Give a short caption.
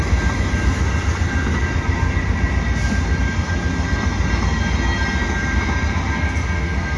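VIA Rail LRC passenger cars rolling slowly past close by: a steady rumble of wheels on the rails.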